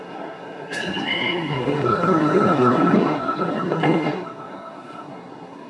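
Running noise heard inside a Fukuoka City Subway 2000-series car under way: a steady rumble with a faint high whine. About half a second in, a sharp knock opens a louder rush with several high steady whines that lasts about three seconds, ends with another knock, and drops back to the steady running sound.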